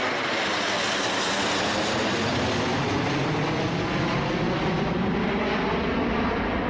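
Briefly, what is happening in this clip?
Twin-engine jet airliner passing low overhead: a loud, steady roar of its jet engines, with a slow sweeping, phasing quality in the tone as it goes over.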